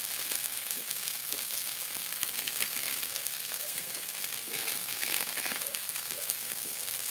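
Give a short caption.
Lemongrass, garlic, ginger and ground dried chilli frying in a little oil in a wok: a steady sizzle with scattered small crackles and a couple of soft knocks.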